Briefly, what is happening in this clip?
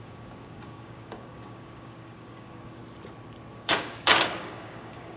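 Heavy wire cutters snipping the copper-wound bass strings of an antique Erard piano.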